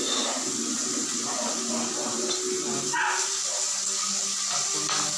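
Pork belly sizzling on an electric grill plate, a steady hiss. Two sharp clicks of utensils come near the end.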